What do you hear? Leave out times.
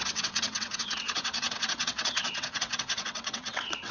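Scratch-off lottery ticket being scratched, its coating scraped away in rapid, steady strokes.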